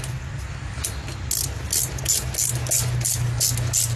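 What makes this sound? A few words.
ratchet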